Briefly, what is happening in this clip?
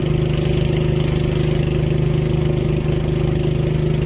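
Small engine of a towable boom lift running steadily at idle, an even, unchanging hum.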